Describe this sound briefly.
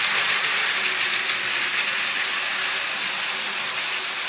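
Battery-powered Plarail toy trains running on plastic track.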